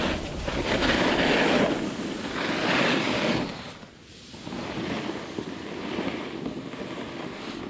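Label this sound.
skiing on snow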